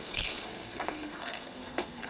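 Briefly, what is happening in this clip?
A toddler chewing and crunching potato chips: scattered soft crunches.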